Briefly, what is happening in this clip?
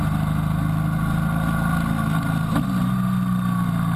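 Motorcycle engine running steadily under way, heard from the bike itself.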